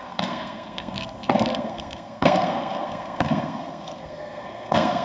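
Padel ball being hit back and forth with solid padel rackets and bouncing on the court: five sharp pocks roughly a second apart, echoing in a large indoor hall.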